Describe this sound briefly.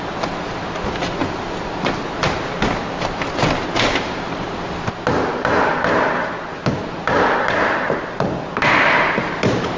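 Hammer blows driving wooden ribs down into a birchbark canoe hull.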